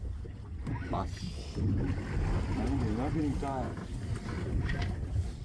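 Low, steady rumble of wind and sea on a small boat at sea, with a man's brief wavering vocal sound about halfway through.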